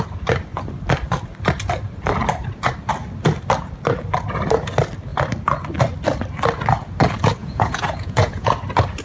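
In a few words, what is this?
horse hooves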